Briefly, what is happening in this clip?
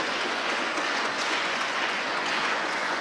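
The last of a pipe organ chord dies away.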